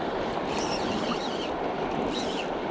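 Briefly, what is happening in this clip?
Steady rushing of the Provo River's current flowing past and over the riffles.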